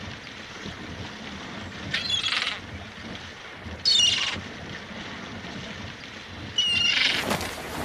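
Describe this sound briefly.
Forest and waterfall ambience.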